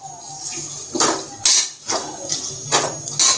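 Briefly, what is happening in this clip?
Steel ladle stirring and scraping chicken masala in an aluminium pressure cooker, with repeated metal-on-metal clinks and knocks.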